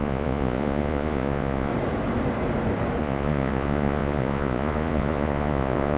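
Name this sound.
jet airliner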